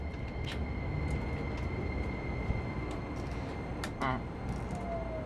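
Interior running sound of a Keikyu New 1000 series train, recorded in a car on the Toyo hybrid SiC VVVF inverter side, slowing as it nears the next station. It is a steady rumble of wheels on rail under a constant high whine, with a few sharp clicks and a brief squeal a little past halfway.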